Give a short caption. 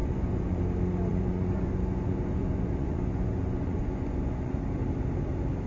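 Airliner cabin noise in flight: a steady, even rush of air and engine noise with a low steady hum beneath it.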